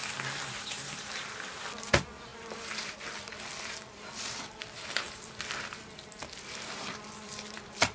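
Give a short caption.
Hands working and pressing a wet mud-and-straw mix, quiet and soft.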